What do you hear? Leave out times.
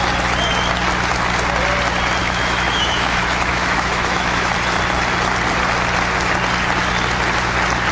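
Large indoor audience applauding steadily for nearly half a minute.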